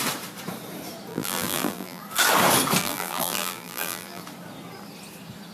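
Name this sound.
trampoline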